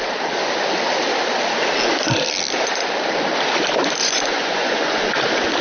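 Steady murmur of running creek water, with short rattling bursts from a Pflueger Trion spinning reel being worked, about two seconds in and again around four seconds.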